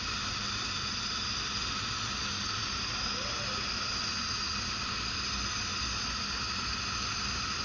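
Epilog CO2 laser cutter running while it cuts acrylic sheet: a steady, even hiss and whir of air and fans that holds unchanged throughout.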